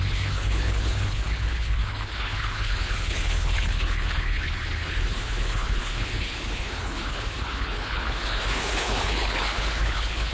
traffic sound in the winter on a wet street near a traffic light
soundmap d - social ambiences and topographic field recordings
Frankfurt, Germany, 18 June 2010, ~19:00